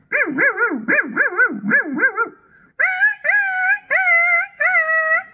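A young man imitating animal calls with his voice into a handheld microphone: a quick run of about eight wobbling calls, then after a short pause about five higher, drawn-out calls that bend in pitch.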